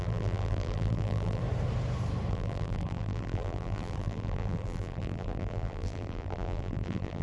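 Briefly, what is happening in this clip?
Norfolk Southern double-stack intermodal freight train rolling over a steel girder bridge.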